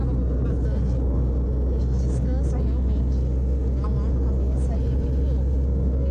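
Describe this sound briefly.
Steady low road and engine drone inside a moving van's cabin, with people talking over it throughout.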